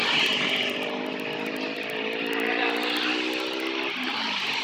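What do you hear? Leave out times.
Road traffic: motorcycles and cars passing close by, their engines swelling and fading one after another.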